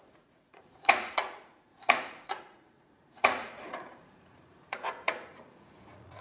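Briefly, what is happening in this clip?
Kitchen knife chopping chilli on a wooden cutting board.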